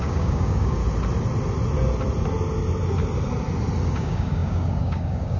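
Loud, steady rushing roar of the equipment inflating a hot air balloon, with a strong low rumble underneath.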